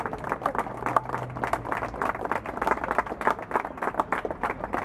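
A small group of people applauding: many separate hand claps overlapping irregularly.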